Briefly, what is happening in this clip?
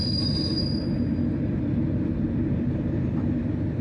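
KiHa 40 diesel railcar heard from inside the car: a steady low rumble of the diesel engine and wheels on the rails as it runs into the station.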